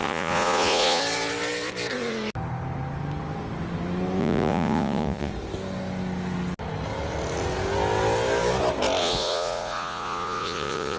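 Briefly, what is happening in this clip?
Sports cars, among them a Toyota GR Supra and a C8 Corvette, accelerating hard past one after another as they leave a car meet. Each engine note climbs under throttle and steps down at each gear change, about half a dozen pulls in all.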